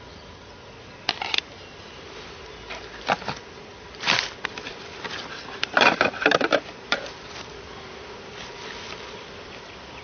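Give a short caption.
Scattered light clicks, taps and rustles.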